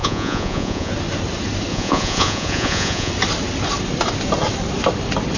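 Pad thai stir-frying in a wok: a steady sizzle broken by irregular sharp clinks and scrapes of a utensil against the pan, the loudest about two seconds in.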